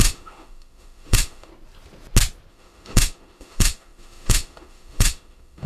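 Punches landing on a person pinned on a bed: seven sharp, loud hits, a second or less apart and coming a little faster toward the end.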